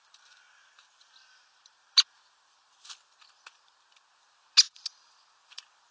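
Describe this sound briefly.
Great spotted woodpecker pecking at sunflower seeds on a feeder tray.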